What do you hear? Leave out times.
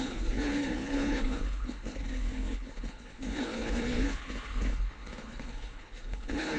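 KTM enduro dirt bike engine revving up and backing off again and again through a tight woods trail, with the bike clattering over the ground.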